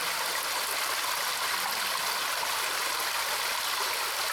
Zhonggua Rd., Puli Township - In the morning
Birds call, Cicadas cries, In the stream shore
Zoom H2n MS+XY